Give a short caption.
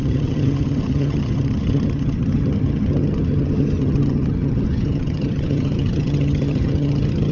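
Motorcycle engine running steadily under way, heard from the bike itself as a loud, even drone.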